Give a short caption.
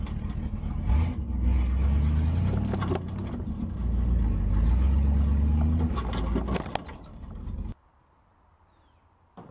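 1967 Mercury pickup's engine working under load as the truck drags a log on a rope, its pitch rising and falling as it is revved up and eased off again and again, with a few knocks.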